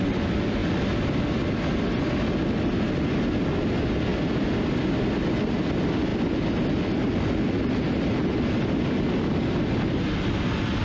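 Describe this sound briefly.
Suzuki GSX1300R Hayabusa's inline-four engine at full throttle, heard on board.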